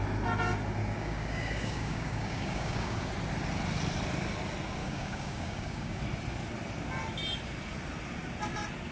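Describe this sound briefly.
Highway traffic passing close by.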